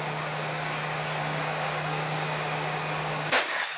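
A steady hum, then one loud gunshot about three and a half seconds in, with a short tail after it.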